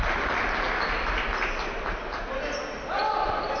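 Indoor basketball arena during a stoppage in play: steady crowd murmur echoing in the hall, with a few faint knocks of a basketball bouncing on the hardwood. A raised voice comes in near the end.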